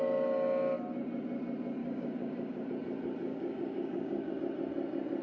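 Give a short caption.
Radio-controlled model semi-truck's sound module playing a running diesel engine, its note slowly rising in pitch.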